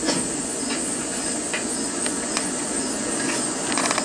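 Steady hiss of background noise, with a few faint scattered clicks and a quick run of clicks about four seconds in.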